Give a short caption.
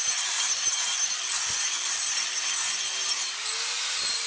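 Angle grinder with a cup wheel grinding old paint and rough edges off a concrete step.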